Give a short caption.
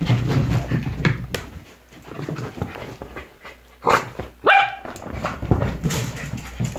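A Shetland sheepdog and a Jack Russell terrier play-fighting, with growling and scuffling.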